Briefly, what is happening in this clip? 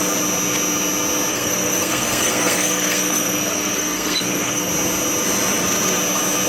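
Twin-shaft shredder running steadily, a constant machine hum with a high whine over it. About five sharp knocks are spread through it as rubber balls drop onto and bounce on the turning cutters.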